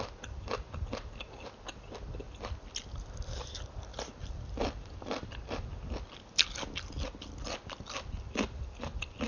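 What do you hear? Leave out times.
Close-miked eating sounds: chewing with frequent short, crisp crunches and mouth clicks as a person eats handfuls of spicy rice-noodle salad with crisp pieces.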